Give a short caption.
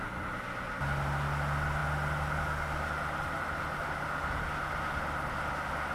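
Road vehicle running at speed: steady tyre and road noise with a low hum.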